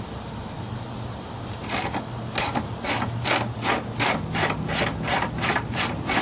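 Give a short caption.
Hand ratchet wrench clicking as splash-guard fasteners are backed out.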